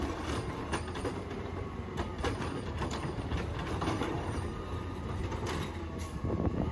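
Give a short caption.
McNeilus ZR automated side-loader garbage truck's diesel engine running at low speed as the truck pulls slowly up alongside a row of carts, with scattered clanks and brief squeaks from the body and brakes.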